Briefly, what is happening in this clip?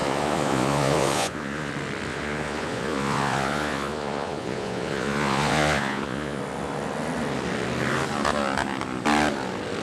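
Dirt bike engines racing on a dirt track, revving up and dropping back again and again as the bikes accelerate and roll off. The sound changes abruptly a couple of times.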